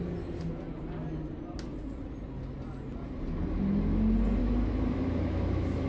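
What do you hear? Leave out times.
Bus engine and driveline heard from inside the passenger saloon while under way, the engine note rising as it pulls through the gears.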